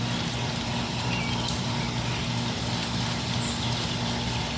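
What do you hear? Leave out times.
Steady low hum under a faint even hiss of outdoor background.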